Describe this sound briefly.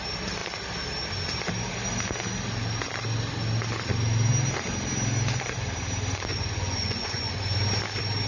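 Stick-welding arc on thin-walled (1.4 mm) galvanized steel square tube: a steady crackling hiss with frequent small pops as the electrode burns along the joint.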